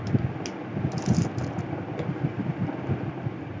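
Plastic toy cutlery and dishes being handled, giving a few scattered light clicks and clatters, over low rumbling handling noise on the microphone.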